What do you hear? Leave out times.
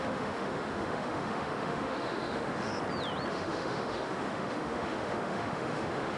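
Steady rushing of a mountain stream.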